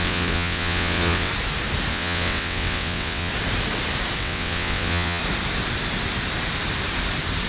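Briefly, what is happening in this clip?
Seljalandsfoss waterfall pouring close by: a steady, even hiss of falling water and spray, with a low rumble underneath.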